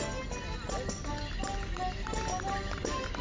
Goring Lock, Goring, Reading, UK - The Kennet Morris Men dancing at the lock
The Kennet Morris Men performing at Goring Lock.
1 May 2017